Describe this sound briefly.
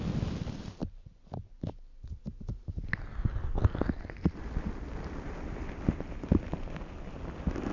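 Hands rubbing and massaging the fluffy fur ear covers of a binaural microphone, right on the mic: a close, dense rustling rumble.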